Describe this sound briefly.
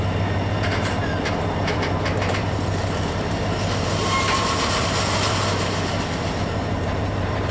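A long freight train of tank cars rolls past close by, just behind its lead EMD DDM45 diesel locomotive. Under it runs a steady low rumble, with occasional clicks of wheels over rail joints.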